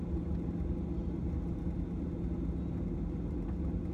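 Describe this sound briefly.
Steady cabin drone of a Boeing 737-800's CFM56 turbofan engines in flight: a deep rumble with a steady hum whose pitch shifts slightly a few times.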